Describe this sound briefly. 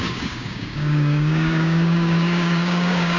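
Kawasaki 440cc two-stroke snowmobile engine in a go-kart, running at a steady high-revving note under throttle as the kart drives over snow.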